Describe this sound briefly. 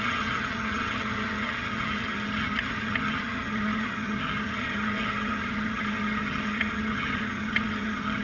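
Trail vehicle's engine running at a steady cruising speed, heard from a camera mounted on the machine.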